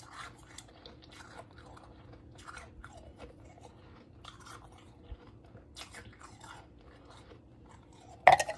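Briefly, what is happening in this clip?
Close-up chewing and crunching of powdery blended ice, in three bursts of crackly crunches.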